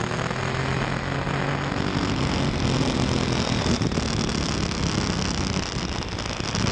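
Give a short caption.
Motorcycle engine running at speed, with rushing wind on the microphone.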